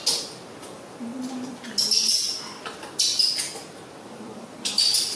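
Four short, high-pitched squeaks from a young animal, coming in separate bursts about a second apart.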